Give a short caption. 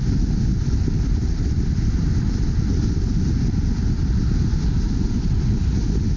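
Car driving at speed, heard from a camera mounted outside on the bonnet: a steady low rumble of wind and road noise that stays even throughout.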